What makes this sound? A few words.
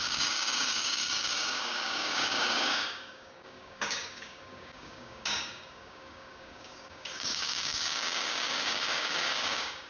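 welder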